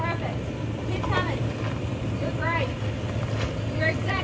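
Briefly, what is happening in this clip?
Lexus GX460's V8 engine running with a steady low rumble as the SUV crawls slowly over rock.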